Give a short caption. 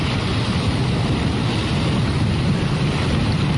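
Steady rushing noise of sea surf, with wind buffeting the microphone.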